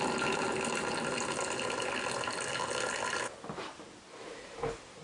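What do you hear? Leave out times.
Keurig single-serve coffee maker running and pouring a stream of hot water into a ceramic mug.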